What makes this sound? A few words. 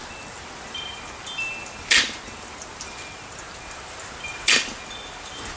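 barbell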